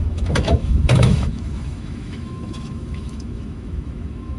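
A few knocks and clicks from handling the oil-sampling tube and bottle at the oil pan. They sound over a steady low rumble.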